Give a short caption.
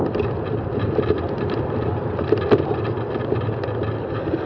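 Wind buffeting the microphone of a bike-mounted camera while cycling, over a steady road rumble, with many small clicks and rattles from the bicycle on the road surface.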